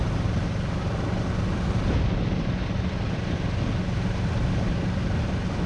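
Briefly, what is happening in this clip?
Motorcycle riding at a steady speed: a steady low engine hum under wind rushing over the camera microphone.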